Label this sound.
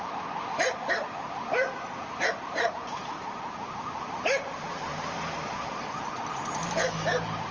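ambulance siren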